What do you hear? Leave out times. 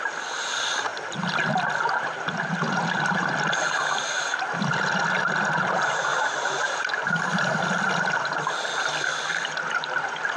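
Scuba regulator breathing underwater.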